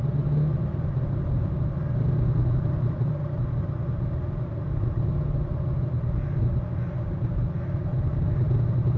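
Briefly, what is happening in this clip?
Steady low rumble that swells and eases slowly, with no clear bird calls over it.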